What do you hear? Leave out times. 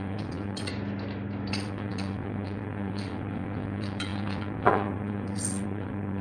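Knife and fork clicking and scraping on a ceramic plate while food is cut.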